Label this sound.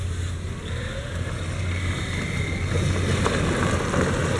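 golf cart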